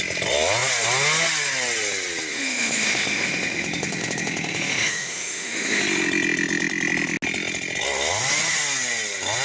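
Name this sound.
chainsaw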